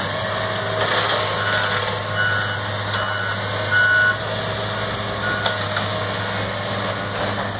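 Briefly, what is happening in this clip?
Heavy diesel construction machines running.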